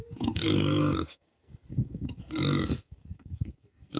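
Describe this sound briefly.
Domestic pigs grunting and squealing in many short, closely spaced calls.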